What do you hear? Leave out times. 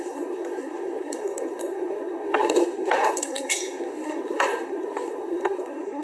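Shrimp and crab shells cracking and being pulled apart by hand, sharp clicks in clusters, over a steady low hum.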